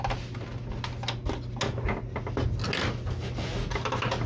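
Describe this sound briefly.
Irregular clicks and knocks of plastic printer parts being handled and pried during disassembly of an Epson XP-340.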